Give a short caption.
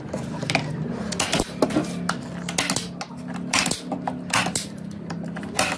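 Manual staple gun firing staples through a thin sheet into the edge of a wooden slab.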